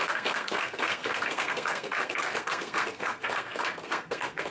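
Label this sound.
clapping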